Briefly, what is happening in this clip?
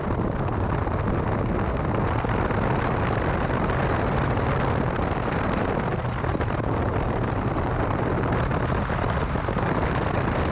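2006 Mini Cooper S on the move: a steady mix of engine and road noise, heaviest in the low end.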